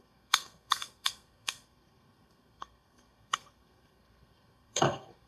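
Wooden spoon clicking and tapping against a small ceramic dish and the rim of a plastic mixing bowl while scraping the dish out: a handful of sharp, separate clicks, then a louder knock about four and a half seconds in.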